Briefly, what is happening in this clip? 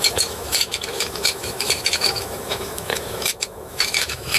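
Small metal parts of a Sturmey-Archer S5C internal gear hub clicking and clinking as they are handled and fitted by hand.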